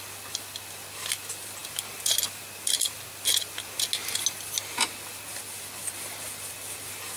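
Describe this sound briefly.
Pliers gripping and working a steering wheel out of a die-cast metal toy tractor: scattered light metallic clicks and scrapes at irregular intervals.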